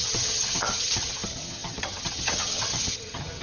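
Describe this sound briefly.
Sliced onions sizzling and crackling in hot oil in a nonstick pan while being stirred with a wooden spatula.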